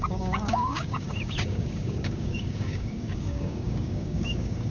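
Week-old turkey poults peeping, in scattered short chirps that are busiest in the first second, with a few sharp clicks.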